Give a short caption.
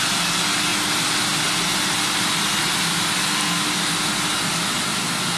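Honeycomb desiccant dehumidifying dryer running on test: a steady machine whir and hum.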